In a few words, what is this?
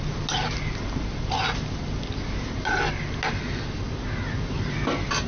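spoon stirring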